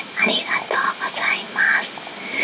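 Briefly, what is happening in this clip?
A woman whispering close to the microphone in short breathy phrases.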